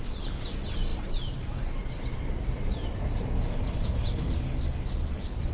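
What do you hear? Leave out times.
Birds calling at dusk: many quick, high chirps that sweep downward, repeated over and over.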